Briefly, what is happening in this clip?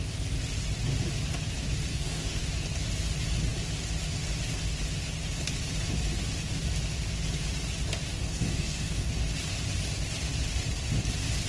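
Steady noise inside a car's cabin while driving in rain: a low road and engine rumble under an even hiss of rain on the windshield and tyres on the wet road.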